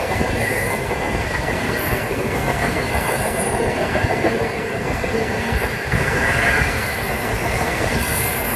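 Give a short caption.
Indian Pacific passenger train passing close by at speed, its stainless-steel carriages rumbling and clattering over the rails with a steady high wheel squeal.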